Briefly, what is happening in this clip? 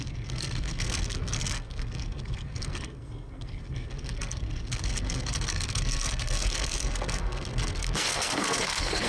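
Car interior road noise with a low engine rumble and scattered clicks.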